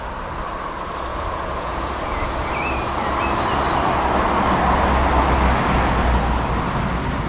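A car passing by on the street: tyre and engine noise swells to a peak about four and a half to five and a half seconds in, then fades. A few faint bird chirps about two and a half seconds in.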